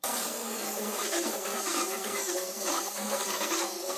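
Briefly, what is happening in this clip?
Handheld electric belt sander sanding a wooden tabletop, starting abruptly, its motor and belt noise surging with each pass.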